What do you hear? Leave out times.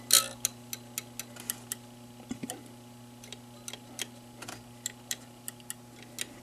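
Playfield switches on a 1980 Williams Firepower pinball machine being tripped by hand one after another during the switch test: a run of light, irregular clicks.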